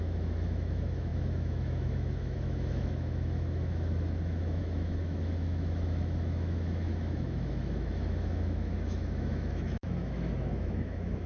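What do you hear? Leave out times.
A charter fishing boat's engine running steadily while under way, a low, even drone with the wash of water beneath it.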